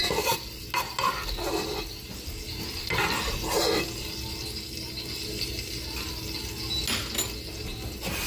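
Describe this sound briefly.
Metal spoon scraping and clinking against a pot and a ceramic plate as cooked fish stew is spooned out, a string of scattered sharp knocks.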